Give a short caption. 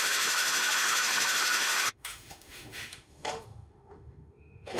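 Workshop power tools running steadily in several short cut segments.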